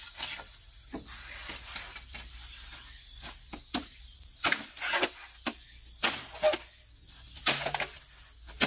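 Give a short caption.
Machete striking green bamboo poles: sharp, irregular knocks, often several in quick succession, over a steady high drone of insects.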